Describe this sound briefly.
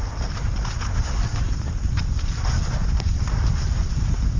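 Wind buffeting the microphone of a camera carried on a fast cross-country ski run, with the hiss of skis gliding in a groomed snow track.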